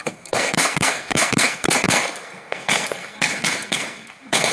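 Semi-automatic pistol firing a rapid string of shots, mostly in quick pairs, with short pauses between the pairs.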